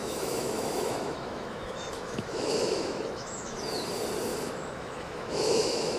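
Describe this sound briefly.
A woman breathing slowly and audibly in and out, about three full breaths, as she rests and catches her breath after holding a backbend.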